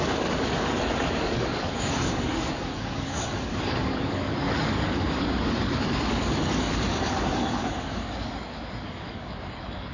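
Autorack freight cars rolling past at close range: a steady, loud rumble of steel wheels on rail with a few sharper clacks. The sound fades near the end as the train moves away.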